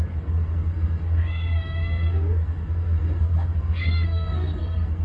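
Domestic cat meowing twice, a couple of seconds apart; each call rises at its start and is then held for about a second. These are attention-seeking meows at a person in the kitchen. A steady low hum runs underneath.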